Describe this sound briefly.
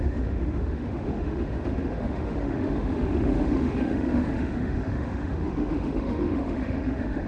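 A string of empty CSX coke hopper cars rolling steadily past, steel wheels clattering over the rails. A faint wavering high squeal comes and goes.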